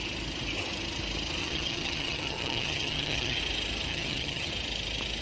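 Steady street traffic noise, with vehicle engines running.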